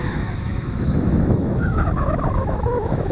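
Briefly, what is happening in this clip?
Tarot 680 Pro hexacopter's six motors and propellers running as it lifts off and climbs, under a heavy rumble of wind buffeting the microphone.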